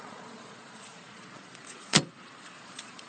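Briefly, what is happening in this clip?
Low steady background noise inside a parked car's cabin.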